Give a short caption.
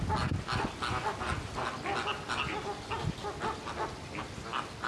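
Flamingo flock calling.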